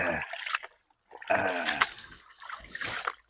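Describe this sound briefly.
Hands sloshing and rubbing small river fish in a plastic tub of water, with repeated splashes and drips as they are washed.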